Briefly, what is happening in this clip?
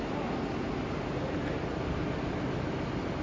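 Steady, loud machinery noise of a ship's engine room: an even rushing drone with a faint low hum under it, unchanging throughout.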